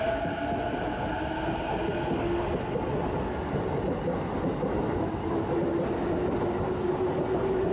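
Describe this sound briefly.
E233-series electric commuter train pulling out of the station and gathering speed. Its traction motors give a whine that rises in pitch as it accelerates, over the growing rumble and rattle of wheels and cars going by.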